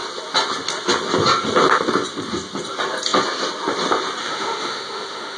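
A large dog moving about on a bed and nosing at the sleeper and the bedding: rustling, sniffing and a few sharp knocks, most of them in the first four seconds, then quieter.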